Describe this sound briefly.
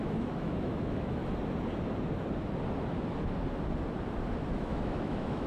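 Steady wind rushing over the microphone, mixed with the wash of surf on the beach: a continuous low, even noise.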